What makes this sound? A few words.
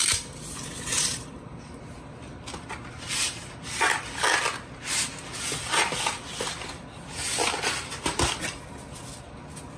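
spaghetti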